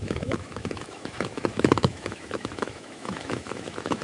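Heavy rain, with drops striking a surface close by in many quick, irregular ticks over a steady hiss of falling water.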